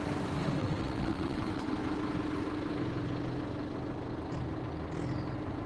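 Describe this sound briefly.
Tractor engines running under load as they move a heavy house, their pitch shifting as the drivers change throttle.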